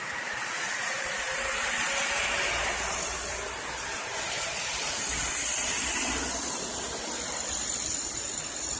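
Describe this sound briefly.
Road-paving machinery at work: an asphalt paver and road roller running under a steady hiss.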